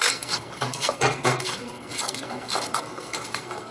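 Metal chopsticks and a spoon clinking and scraping against a stainless steel bowl as cold noodles are mixed: a run of short, irregular clicks.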